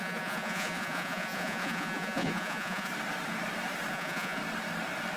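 Steady low hum with a hiss, with a single short knock about two seconds in.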